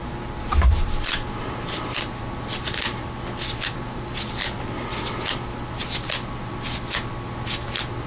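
A low thump about a second in, then a run of sharp clicks at a steady beat, a little more than one a second.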